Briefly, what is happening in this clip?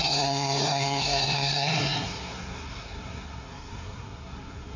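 Small two-stroke pocket bike engines revving hard, holding a high buzzing pitch in long pulls with brief dips where the throttle is eased.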